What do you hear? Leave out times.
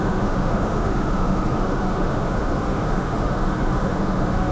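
Fire engine's diesel engine idling, a steady, unchanging drone.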